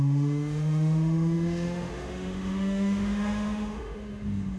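Turbocharged 2.0-litre four-cylinder (B207R) of a Saab 9-3 fitted with a big GTX3582 turbo, accelerating in second gear with the engine note rising steadily. A hiss builds over the middle as it comes on boost, then the revs ease off near the end.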